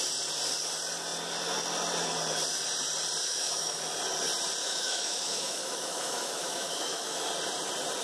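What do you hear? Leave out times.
Abrasive chop saw's wheel grinding steadily through a wooden 2x4 with nails in it, burning the wood.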